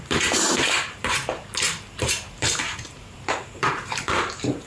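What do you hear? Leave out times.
A person taking quick, sharp, noisy breaths and sniffs in an irregular run, huffing against the burn of extra-hot chilli.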